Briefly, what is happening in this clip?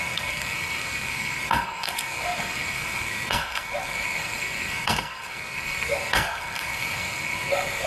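Axe chopping into the dry trunk of a dead standing tree to fell it.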